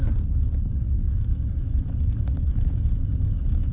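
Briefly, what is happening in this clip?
Car rolling slowly over a bumpy dirt track, a steady low rumble of engine and tyres with occasional knocks from the bumps, and voices now and then over it.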